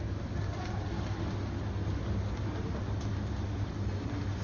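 Steady low hum of indoor background noise, with a few faint clicks.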